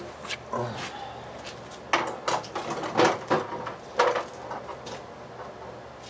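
A scatter of short knocks and clatters from tools and parts being handled. They come thickest between about two and four and a half seconds in.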